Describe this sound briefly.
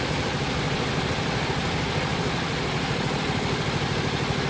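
A 42-inch band sawmill running steadily while its blade cuts lengthwise through a teak beam: an even, unbroken machine noise with the hiss of the cut.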